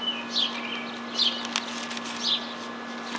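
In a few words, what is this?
birds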